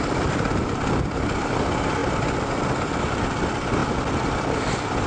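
Ural motorcycle's opposed-twin (boxer) engine running steadily while riding, mixed with steady wind rush over the microphone.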